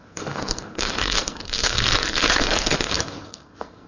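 Plastic wrapper of a Mosaic basketball card pack being torn open and crinkled: a crackling rustle that starts faintly about half a second in, grows louder after a second and stops just past three seconds.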